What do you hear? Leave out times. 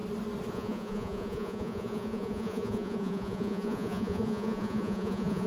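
Steady hum of a honey bee colony in an opened hive, many bees buzzing on and around a lifted brood frame.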